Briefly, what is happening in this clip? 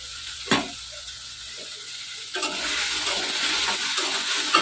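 Cubed potatoes sizzling in hot oil in an aluminium kadai, frying until lightly browned.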